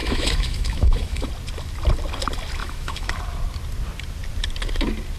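Small knocks and clicks of a caught fish and fishing tackle being handled on a plastic kayak, with two louder thumps about a half and one and a half seconds in, over a steady low rumble.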